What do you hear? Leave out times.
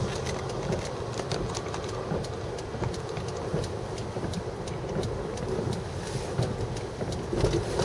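Outdoor road noise: a steady low rumble of wind and traffic.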